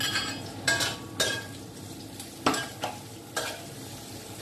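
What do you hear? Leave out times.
Spatula clanking and scraping against a metal wok in irregular strokes, over a steady sizzle of food frying in oil.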